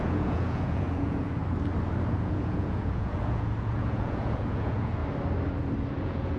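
Road traffic: a steady rush of passing cars and engine hum that cuts off abruptly near the end.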